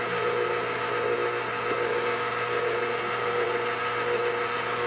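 KitchenAid Heavy Duty stand mixer running steadily, its wire whip beating royal icing of egg whites and confectioners' sugar in a steel bowl: an even motor hum with a couple of steady tones.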